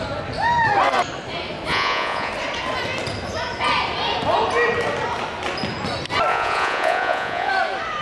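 Basketball game sound in a gymnasium: a ball bouncing on the hardwood court and sharp knocks, under scattered calls and shouts from players and spectators.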